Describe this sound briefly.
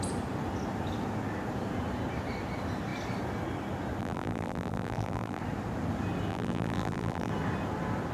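Outdoor ambience: a steady low rumble, with short high bird chirps scattered throughout.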